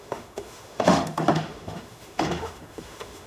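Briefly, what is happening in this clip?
Metal spoon clinking against a glass jar and the rim of a nonstick pot as ghee is spooned in.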